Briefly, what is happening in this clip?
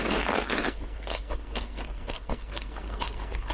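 Close-miked eating of stir-fried wide glass noodles (lapi): several loud slurps of noodles, with wet chewing and small mouth sounds between them.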